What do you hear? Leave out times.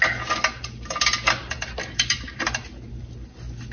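Metal wrench clicking and clinking on the bolts of a car's clutch pressure plate as they are loosened one by one around the plate, in scattered short taps.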